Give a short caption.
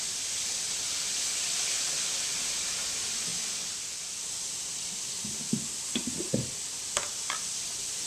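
Flour-dredged pork country-style ribs frying in oil in a skillet, a steady high sizzle throughout.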